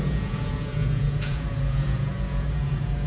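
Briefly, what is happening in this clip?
Low steady hum that swells and fades slightly, with a few faint ticks.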